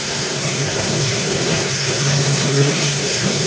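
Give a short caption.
Electric marble floor polishing machine running steadily as its pad works the wet stone: a constant motor hum over an even grinding hiss.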